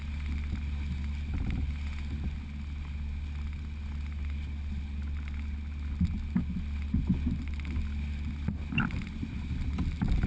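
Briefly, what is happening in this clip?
Outboard motor of a small open fishing boat running at a steady, unchanging pitch under way.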